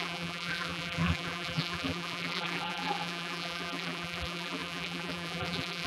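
Outdoor lakeside ambience: small birds giving many short, scattered chirps and a few brief whistles over a steady high hiss, with a few low thumps near the end.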